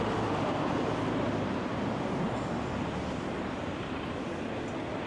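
City street traffic: engine and tyre noise from cars on the road alongside, a steady wash of sound that eases off slightly over the last few seconds.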